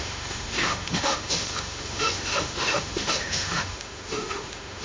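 Onions and ground curry spices sizzling as they fry in oil in a metal pot, with a spoon scraping and stirring them round: the spices being fried until browned, the first stage of a curry.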